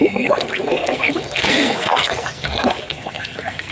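A spinning rod and reel are handled and cast: rustle and clicks at the reel, then a brief swish of the cast about a second and a half to two seconds in, followed by a few sharp ticks.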